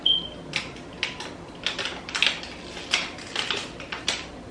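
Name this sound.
plastic bottle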